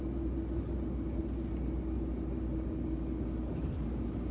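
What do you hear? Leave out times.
Road noise and engine hum inside a moving vehicle's cabin.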